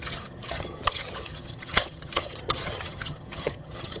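A spoon stirring and folding a thick brandade of crushed potato and cod in a glass bowl: a soft, steady mixing noise with irregular clicks of the spoon against the glass. The sharpest click comes about two seconds in.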